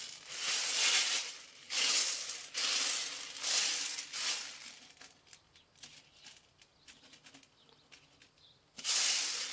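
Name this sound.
winnowing tray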